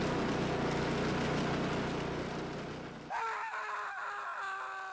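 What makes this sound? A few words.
lawnmower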